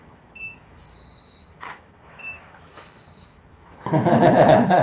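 Camera shutter clicks twice, about two seconds apart, as studio strobes fire. Each click is followed by a short high two-note beep, the strobes signalling they have recycled. A faint high steady tone runs between them. Near the end, a loud burst of voice and laughter.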